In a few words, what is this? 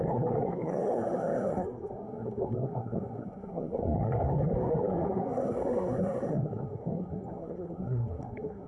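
scuba bubbles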